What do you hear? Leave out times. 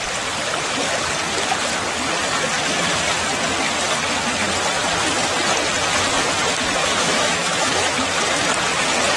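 Running water of a stream, a steady rush that fades up slowly from faint and grows louder throughout.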